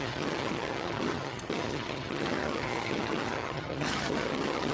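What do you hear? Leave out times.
Fireworks display going off: a rapid, continuous series of bangs and crackling from bursting aerial fireworks.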